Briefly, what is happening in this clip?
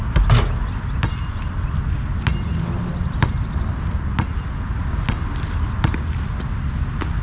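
Molten BG3800 basketball bouncing on an outdoor hard court.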